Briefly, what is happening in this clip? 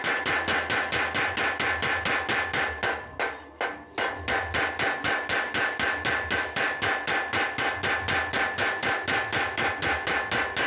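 Mechanical blacksmith's power hammer pounding a hot steel blade held in tongs.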